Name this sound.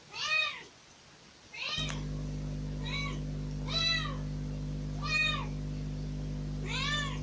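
cat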